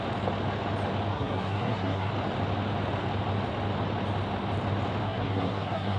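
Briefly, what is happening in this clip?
DRC-class diesel railcar idling at a standstill: a steady engine drone with a deep hum underneath.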